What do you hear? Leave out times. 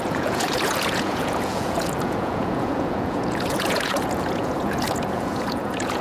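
Water sloshing and splashing against the side of a small boat as a trevally is held at the surface and moved to revive it before release: a steady wash of water with irregular sharper splashes.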